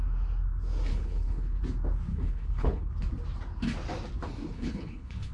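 Clothes hangers being slid along a metal clothing rack: an irregular string of short scrapes and clacks.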